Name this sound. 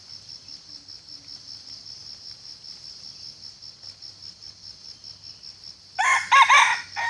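junglefowl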